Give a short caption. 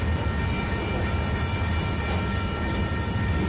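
Freight train of covered hopper cars rolling past at a grade crossing: a steady low rumble of wheels on rail, with steady high-pitched tones held over it.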